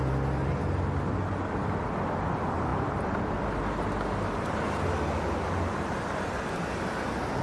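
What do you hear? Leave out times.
Steady road traffic noise with a low engine hum that swells and fades a few times as cars pass on the road.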